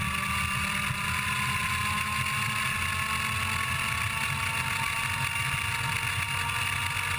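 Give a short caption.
IAME Leopard 125cc two-stroke kart engine running at high revs.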